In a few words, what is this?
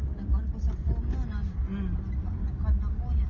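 car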